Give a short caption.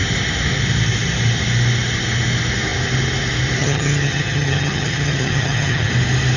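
TIG welding arc burning steadily on 2-inch schedule 10 stainless steel pipe at about 55 amps, giving an even hiss and buzz with a constant low hum. The filler rod is being dipped into the keyhole of the open root.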